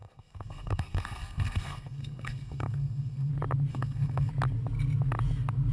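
Low steady rumble of a city tram running alongside on street rails, growing louder, with sharp irregular knocks about twice a second from the camera-carrier running. It starts after a brief moment of quiet.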